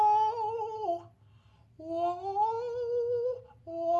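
A man singing held 'oh' vocal warm-up notes. The first note slides down and stops about a second in. After a short gap a second note starts and rises slowly with vibrato, and a third note begins near the end.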